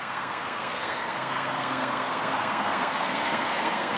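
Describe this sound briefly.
Road traffic on a main road.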